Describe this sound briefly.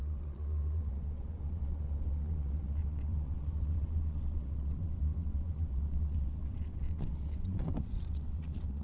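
Low, steady rumble of a car driving, heard from inside the cabin.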